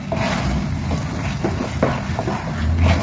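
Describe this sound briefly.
Wooden spatula stirring and scraping thick khoa (mava) around a nonstick pan as it roasts, in a steady rhythm of strokes with an occasional sharper knock.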